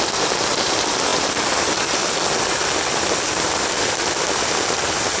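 Fish and sugarcane sizzling in a pot of bubbling sauce: a steady, dense crackle.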